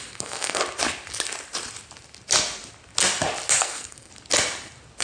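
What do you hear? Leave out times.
Thick pink slime studded with small beads being kneaded and poked by hand: a string of sharp, sticky pops as air pockets burst, with stretches of denser crackling in between.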